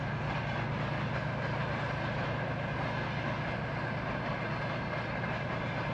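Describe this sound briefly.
2TE10 twin-section diesel locomotive's two-stroke opposed-piston engines pulling a freight train, a steady low drone that slowly fades as the locomotive moves away and the wagons roll past.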